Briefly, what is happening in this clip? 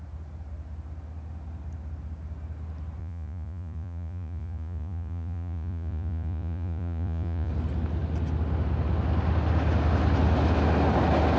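BNSF double-stack intermodal freight train headed by GE diesel locomotives, growing steadily louder as it approaches.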